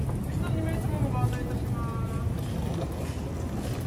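City street ambience: a steady low rumble, with people's voices nearby in the first half.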